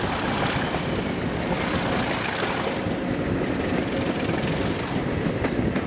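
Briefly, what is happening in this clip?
Class 37 diesel-electric locomotive working hard under power, its English Electric V12 diesel thrashing steadily over the rush of the moving train. A high turbocharger whistle runs above it and sinks slowly in pitch.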